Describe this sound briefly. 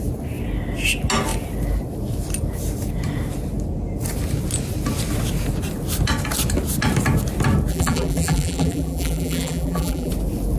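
Small metal clinks and clicks from a wire-mesh cord grip and its metal strain-relief connector being worked along an extension cord by gloved hands, scattered and irregular.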